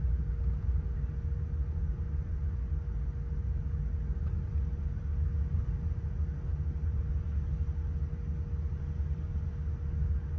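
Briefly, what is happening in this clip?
Boeing 787-9 cabin noise while taxiing: a steady low rumble from the engines at low thrust and the wheels rolling, with a faint constant hum throughout.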